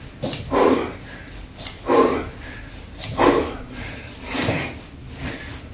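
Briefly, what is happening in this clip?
A man breathing hard and rhythmically under exertion in a prone 'swimmer' back exercise.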